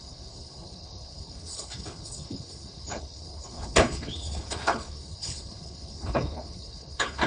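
Crickets chirring steadily in a high band. From about one and a half seconds in there are scattered sharp knocks and clatters of objects being handled, the loudest about halfway through and at the very end.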